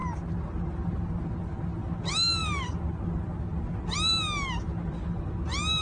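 Kitten meowing: the end of one meow right at the start, then three more high meows about a second and a half apart, each rising then falling in pitch. A steady low hum runs underneath.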